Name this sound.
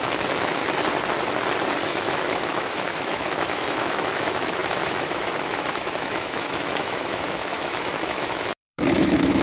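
rain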